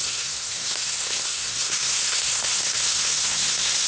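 Pork pieces sizzling in their own fat on a stone slab heated over a wood fire: a steady hiss with a few scattered pops, growing louder about halfway through.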